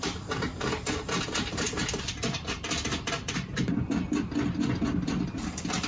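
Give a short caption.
Light clicks, taps and rattles of a power window regulator and motor assembly being worked by hand inside the car door's sheet-metal shell.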